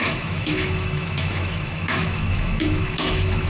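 A spatula clinking and knocking against a frying pan as sardines, garlic and onion are stirred in it, about six sharp, irregular clacks, some ringing briefly, over a faint sizzle.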